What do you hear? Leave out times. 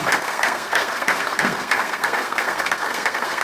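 Audience applauding.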